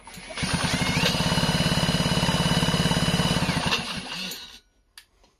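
Cordless impact wrench spinning a McCulloch 1-72 chainsaw's flywheel by its nut, turning the engine over fast for about five seconds: a motor whine over a rapid even pulsing, stepping up in pitch a little after half a second in and winding down near the end. The engine does not fire, as the ignition gives no spark.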